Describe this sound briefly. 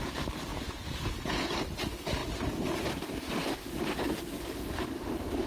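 Snowboard sliding over packed, groomed snow: a continuous rumbling scrape with frequent short chattering scrapes, mixed with wind noise on the microphone.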